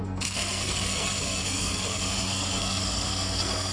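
Wire-feed welding arc on square steel tube: the arc strikes about half a second in and burns steadily, over a low constant hum.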